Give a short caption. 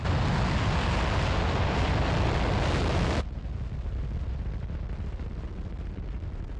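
Sound-designed rocket engine roar.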